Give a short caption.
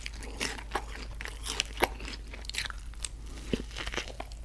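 Close-miked chewing with many irregular crunches as crisp fried breakfast food is bitten and eaten: cinnamon-sugar donut sticks and a hash brown.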